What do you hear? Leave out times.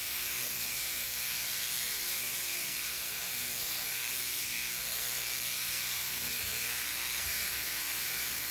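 Sheep-shearing machine running steadily, its handpiece, driven through a jointed drive arm, clipping through the fleece with a continuous mechanical chatter.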